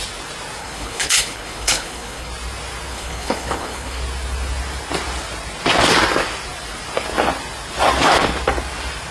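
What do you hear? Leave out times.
Handling noise and rustling on bedding: scattered sharp clicks and knocks.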